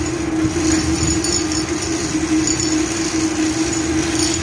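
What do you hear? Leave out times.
Steady loud drone of ship's engine-room machinery: a constant hum over a wash of mechanical noise.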